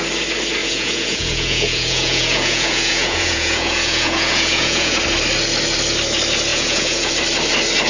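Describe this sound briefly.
Pet blower (air gun) running steadily, a loud rush of air over a motor hum, blowing water out of a wet dog's coat.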